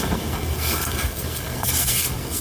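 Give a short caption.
Light metallic clicks and scraping as the lower shock bolt is worked out of its mount by hand.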